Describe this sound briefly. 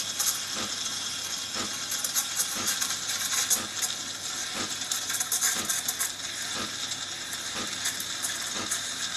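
De'Longhi Dedica EC785 steam wand frothing milk in a stainless steel pitcher.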